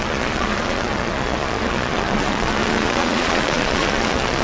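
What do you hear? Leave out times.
Floodwater rushing across a road.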